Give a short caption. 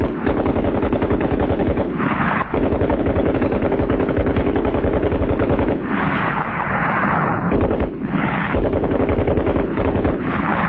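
Water-cooled Browning machine gun firing long, sustained bursts of automatic fire, broken only by a few brief pauses.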